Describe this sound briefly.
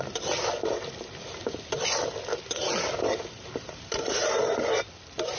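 Metal spatula stirring and scraping soya chunks with onion and capsicum around a hot metal wok, the food sizzling in the oil, with repeated scrapes and clacks of the spatula against the pan.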